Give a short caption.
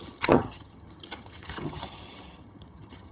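Game cards being handled at a table.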